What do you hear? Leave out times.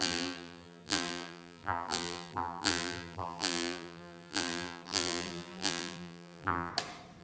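Quick taps of a blitz chess game.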